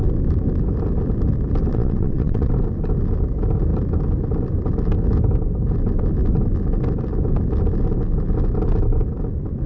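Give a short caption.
Motor vehicle driving along a road: a steady, loud low rumble of engine and tyres, with light clicks and rattles throughout.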